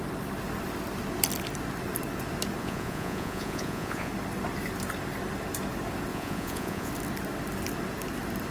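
A plastic spoon scooping into soft pineapple ice cream in a plastic pint container: faint squishy scrapes and a few light clicks, the sharpest about a second in, over a low steady hum.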